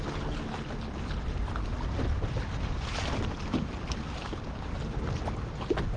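Wind buffeting the microphone as a steady low rumble, with choppy water lapping and slapping against a plastic fishing kayak's hull in short irregular splashes.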